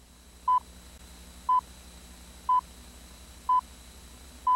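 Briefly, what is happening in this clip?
Slate countdown beeps on a broadcast commercial tape.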